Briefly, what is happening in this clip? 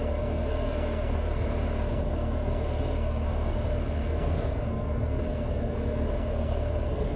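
Motorcycle running at a steady speed, its engine note holding constant with no revving.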